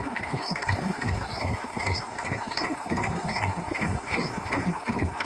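A small machine running steadily, with a short rising squeak about every half second over a faster ticking of roughly three beats a second.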